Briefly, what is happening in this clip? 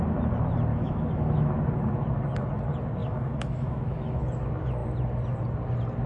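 Mallard ducklings peeping.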